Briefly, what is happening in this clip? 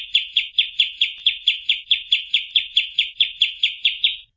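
Kapas tembak bulbul singing: long, fast chattering runs of repeated notes broken by short, sharp whistled chirps and brief pauses.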